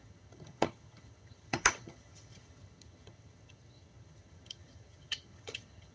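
Light clicks and taps of small RC car parts being handled: the front-wheel bearings and plastic wheels as the bearings are oiled for fitting. A handful of sharp clicks, the loudest a close pair about one and a half seconds in.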